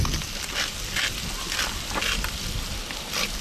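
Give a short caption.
Coral trout fillets sizzling in butter in a frying pan.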